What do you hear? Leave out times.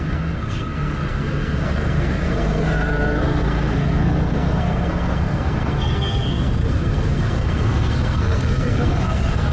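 Street ambience of road traffic.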